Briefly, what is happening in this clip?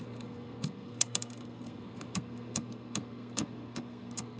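Slime being handled for ASMR: scattered sharp clicks and pops as it is poked, pressed and stretched, bunched into quick runs in places. A steady low hum runs underneath.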